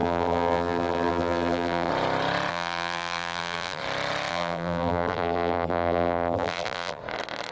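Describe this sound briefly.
Mercedes-Benz C63 AMG's M156 6.2-litre naturally aspirated V8, with its secondary cats and resonators deleted, heard at the exhaust tip as the revs climb and fall several times with brief breaks at the gear changes.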